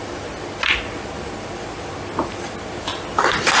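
Snooker cue tip striking the cue ball with one sharp click about a second in, then the cue ball meeting a red with a much fainter click a second and a half later. A few faint sounds follow near the end.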